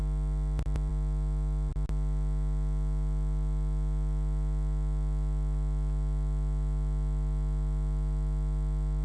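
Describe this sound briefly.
Steady low electrical buzzing hum from the sound system, unchanging in pitch and level.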